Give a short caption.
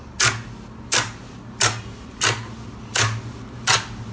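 Hands pressing and squeezing slime, making sharp wet clicks and pops as trapped air bursts.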